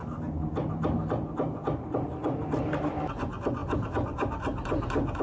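A bevel-edged steel hand tool scraping in short, quick strokes along a clamped steel bar and raising curled shavings, about three or four strokes a second from about half a second in.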